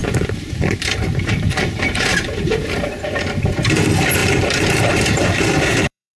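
Boat trailer's hand winch being cranked, its ratchet clicking over and over as the jon boat on its ice sled is pulled up onto the trailer. About three and a half seconds in it gets louder and rougher, then the sound cuts off suddenly.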